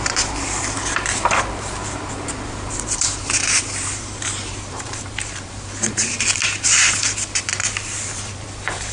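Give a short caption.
Pages of a comic book being turned and smoothed flat by hand.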